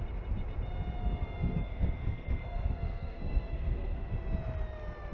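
Electric motorcycle drive motor whining while riding, a thin steady whine that falls slightly in pitch near the end, over a low wind rumble on the microphone.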